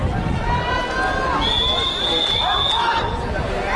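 A referee's whistle blown in one long, steady high note for over a second, the long whistle that calls swimmers up onto the starting blocks, over the chatter of voices around the pool.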